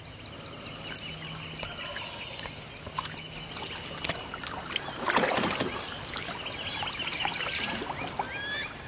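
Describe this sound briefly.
Canoe paddle strokes dipping and pulling through river water.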